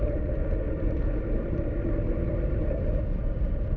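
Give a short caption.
Motorcycle riding at steady speed: loud wind rush on the camera's microphone over the motorcycle engine running with a steady drone.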